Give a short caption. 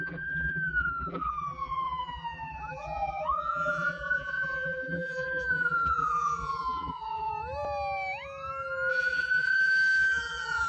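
Fire truck siren wailing on a Pierce aerial ladder truck as it responds.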